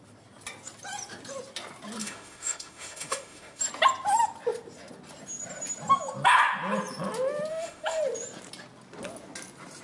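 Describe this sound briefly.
A litter of Labrador retriever puppies whining and yipping in short bursts.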